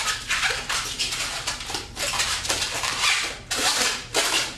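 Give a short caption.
A rubber balloon being twisted and handled into a balloon animal: a dense, irregular run of rubbery squeaks and rubbing.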